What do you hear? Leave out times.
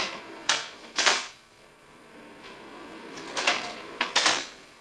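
Mechanical signal-box lever frame and point rodding being worked: a string of sharp, irregular metallic clanks and clicks, about nine in all, over a steady hum.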